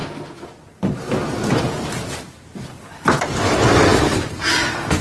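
Wooden sliding doors sliding and rattling open, once about half a second in and again, louder, about three seconds in.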